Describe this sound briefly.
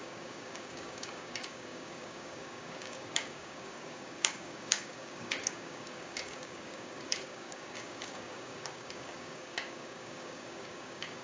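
Small sharp metallic clicks of a hook pick and tension wrench working the pin tumblers of a BKS PZ 88 euro cylinder, coming irregularly.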